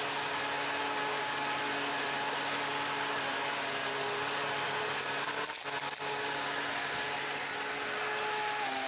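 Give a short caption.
Electric jet-surfboard drive unit (brushless motor spinning a water-jet pump) running at high rpm, a steady motor whine over the rush and churn of water frothing in the test tub.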